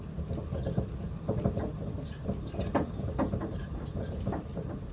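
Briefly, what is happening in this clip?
Heavy rain pattering on the roof and windows, heard from inside, as a dense irregular patter over a steady low rumble.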